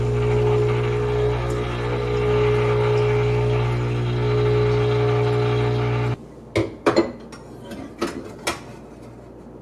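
Gevi GECME418E-U espresso machine's pump humming steadily while hot water runs through the brew head into a steel pitcher; it cuts off suddenly about six seconds in. A few sharp clinks and knocks follow as a glass is set on the metal drip tray.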